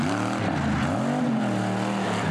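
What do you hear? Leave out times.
Engine of a lifted mud truck on huge tractor tyres, revving hard and falling back again and again as it climbs and drops over dirt hills.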